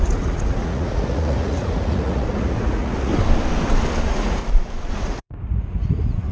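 Surf washing over shoreline rocks, with wind rumbling on the microphone. About five and a half seconds in it cuts off abruptly and a quieter beach ambience follows.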